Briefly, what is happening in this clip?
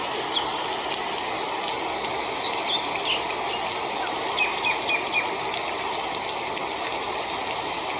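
Outdoor nature ambience: birds chirping and short insect-like trills over a steady rushing hiss.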